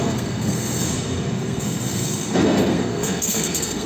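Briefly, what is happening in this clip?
3D CNC wire bending machine running: a steady low mechanical sound with repeated bursts of higher whirring as its servo-driven feed and bending head push and bend the steel wire.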